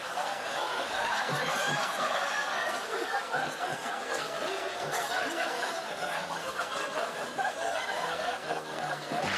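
Studio audience laughing steadily: many voices chuckling and tittering together. A quick falling-then-rising swoop comes near the end.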